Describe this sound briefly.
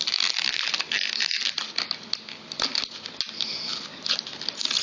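Toy packaging being ripped open and crinkled by hand: a dense, continuous run of crackling with many sharp clicks.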